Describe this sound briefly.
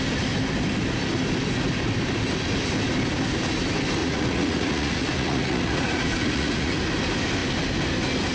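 A string of empty steel coal hopper cars rolling past, with a steady rumble and clatter of steel wheels on the rails.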